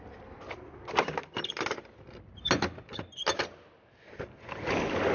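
Latch handle on a box truck's rear roll-up door being worked, clanking and rattling metal in two bouts of sharp clatters. Near the end the door starts rolling up with a building, rushing rattle.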